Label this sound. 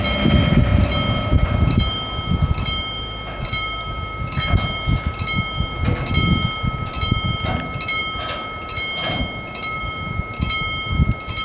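level crossing bell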